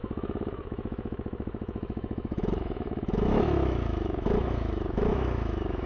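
Yamaha Aerox 155 scooter's single-cylinder engine running through a 3 Tech Ronin Hanzo aftermarket exhaust set to its silent mode. It idles with an even, quick putter, then is revved in a few short throttle blips from about two and a half seconds in.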